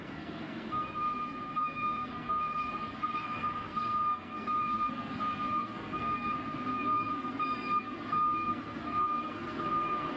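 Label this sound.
backup alarm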